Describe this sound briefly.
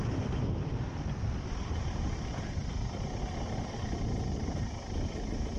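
Dirt bike engine running as the bike is ridden along a dirt track.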